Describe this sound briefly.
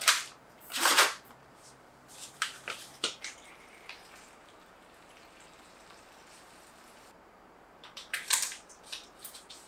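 Handling noises of plastic spouted drink pouches and tableware.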